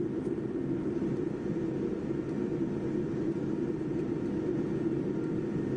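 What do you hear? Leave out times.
Steady low hum of a Boeing 787-9 taxiing, heard inside the passenger cabin: engine and airflow noise at taxi power, with no change in pitch or level.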